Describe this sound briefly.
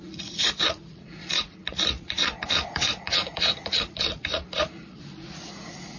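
Hook knife scooping out seasoned ash wood: a quick series of short, sharp scraping cuts.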